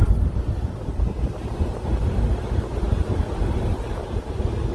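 Road and engine noise inside a moving van's cabin: a low, uneven rumble, with wind buffeting the microphone.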